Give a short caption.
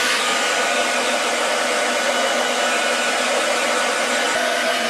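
Handheld hair dryer blowing on wet hair: a loud, steady rush of air over a motor whine, its level shifting slightly as the dryer is moved around the head.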